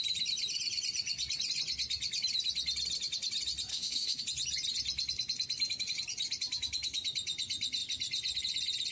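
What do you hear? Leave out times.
Lovebirds ngekek: a long, rapid, unbroken high-pitched chattering trill.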